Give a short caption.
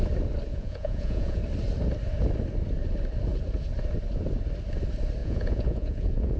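Dog sled gliding over snow: a loud, steady rush of wind on the sled-mounted camera's microphone, with the runners hissing and scraping over the packed snow trail.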